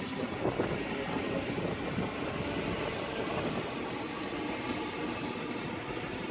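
Sydney Trains Waratah electric train departing, its cars rolling past close by with a steady running rumble of wheels on rails that fades slowly as the last cars draw away.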